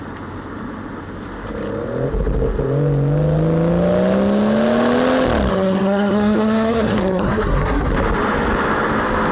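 Exhaust of a BMW 440i's 3-litre straight-six, heard right at the tailpipe under acceleration: the note climbs steadily, drops sharply at a gear change about five seconds in, holds, then falls away near the end. Wind rushes over the microphone throughout.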